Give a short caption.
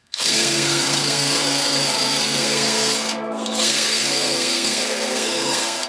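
Scattered handling knocks and scraping.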